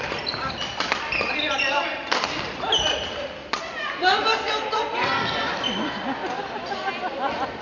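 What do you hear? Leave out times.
Badminton rally on a wooden gym floor: sharp racket strikes on the shuttlecock and sneakers squeaking as players move, with voices echoing in the hall.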